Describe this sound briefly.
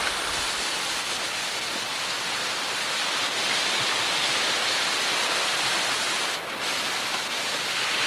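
Steady rushing of wind and surf on a camcorder's microphone.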